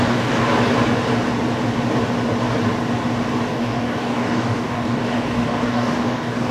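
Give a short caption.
2003 Maytag Performa top-load washer in its spin cycle: a steady motor hum with the belt drive and inner tub running quietly.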